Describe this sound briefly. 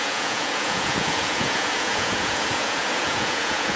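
Steady rushing of sea surf, with wind buffeting the microphone in short low thumps now and then.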